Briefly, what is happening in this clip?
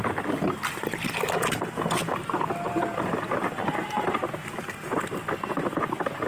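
A hand sloshing and splashing in a metal washtub of soapy water while scrubbing a toy, with irregular small splashes and drips.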